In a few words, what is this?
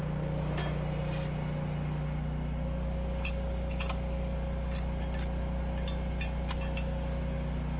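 truck engine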